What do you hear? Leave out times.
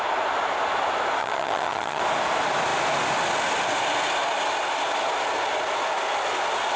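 Freight train of tank wagons rolling past behind a Newag Dragon 2 electric locomotive: a loud, steady noise of steel wheels running on the rails that carries on for the whole time the wagons go by.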